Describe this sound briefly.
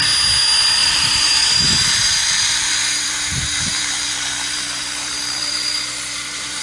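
Logo 500 3D electric RC model helicopter flying, with a steady high motor whine over the hum of the rotor blades. The pitch keeps gliding up and down as it manoeuvres.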